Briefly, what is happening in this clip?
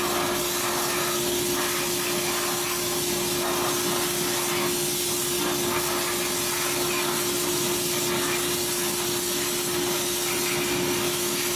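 Bead-blast cabinet in use: a compressed-air nozzle blasts glass beads against an aluminium engine cover in a loud, steady hiss, over a steady hum.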